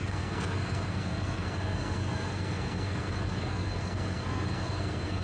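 Steady low engine drone, even and unbroken, with a faint thin high whine held above it.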